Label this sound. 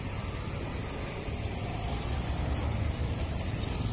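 car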